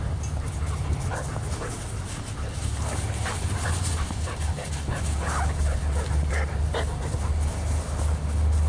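German Shepherd puppies panting as they play, with short, sharp sounds scattered through the middle of it, over a steady low rumble.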